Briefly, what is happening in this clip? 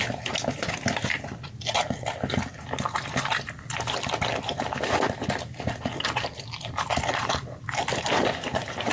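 A bulldog-type dog eating soft cooked rice, chicken and lentils from a bowl.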